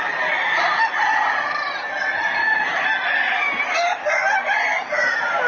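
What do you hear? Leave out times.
Many caged gamecocks crowing over one another in a continuous, overlapping chorus, with some clucking mixed in.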